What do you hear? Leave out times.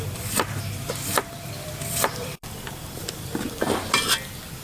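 Kitchen knife slicing green tomatoes on a plastic cutting board.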